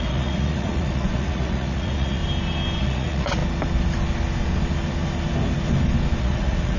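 Steady low background rumble with a faint constant hum, and a single sharp click about three and a half seconds in.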